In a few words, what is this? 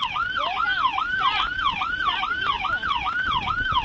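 police siren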